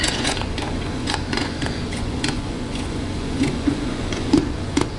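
Plastic Lego plates clicking and tapping as they are pressed onto the studs, a scattered handful of short clicks over a steady low background hum.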